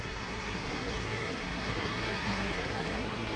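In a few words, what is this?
rumble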